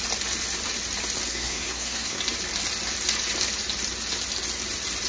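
Steady hiss of a kitchen tap running as a plate is washed, together with steaks sizzling in a smoking-hot frying pan.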